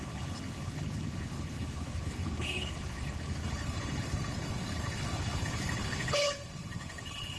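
Road traffic running steadily along a flooded street, with vehicle horns: a short high beep about two and a half seconds in, a loud brief honk about two-thirds of the way through, and a longer high horn near the end.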